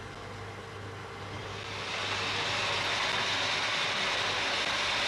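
Sheet-fed offset printing press running, its mechanical rushing noise growing louder about two seconds in and then holding steady, over a low steady hum.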